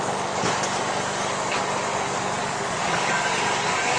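A vehicle engine idling steadily, with one sharp knock a little over half a second in and a fainter knock about a second later.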